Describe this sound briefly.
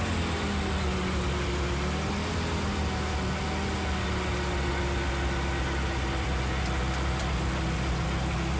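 The engine of a Navy Valentine Welder–converted Jeep CJ3A auxiliary power unit idling steadily, its speed wavering slightly a few times.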